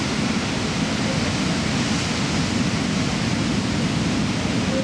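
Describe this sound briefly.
Steady outdoor ambient noise: an even rushing hiss that holds at one level throughout, with no distinct events.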